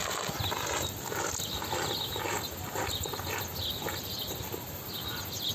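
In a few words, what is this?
footsteps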